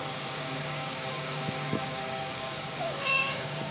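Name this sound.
cat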